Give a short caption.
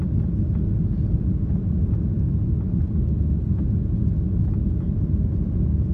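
Boeing 737's turbofan engines at takeoff power, heard inside the cabin.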